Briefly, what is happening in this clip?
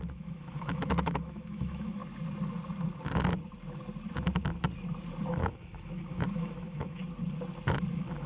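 A boat on open water: a steady low engine-like drone runs throughout, broken by frequent short sharp knocks and gusts, which are likely wind on the microphone and the hull hitting waves.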